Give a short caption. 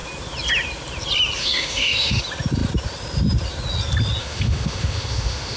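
Birds chirping, short chirps and sliding calls with a few busier flurries, over a faint steady outdoor background.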